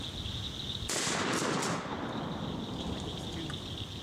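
A single shotgun blast fired at a thrown clay target about a second in, its report echoing away over about a second.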